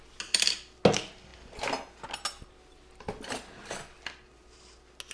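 A metal spoon and a glass canning jar being handled on a kitchen counter: about eight separate short clinks and knocks, the sharpest a little over half a second in.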